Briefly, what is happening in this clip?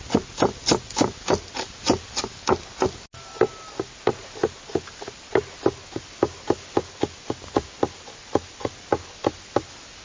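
A broad cleaver-like knife chopping onion on a wooden board.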